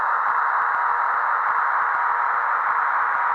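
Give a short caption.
Model railway freight train behind a model class 151 electric locomotive running along the track: the motor and the wheels on the rails make a steady whirring with a faint thin whine.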